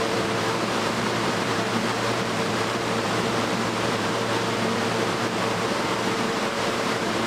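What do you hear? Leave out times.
R160 subway car standing at a platform with its doors open, its air-conditioning and onboard electrical equipment running: a steady hiss with a constant low hum and a higher tone.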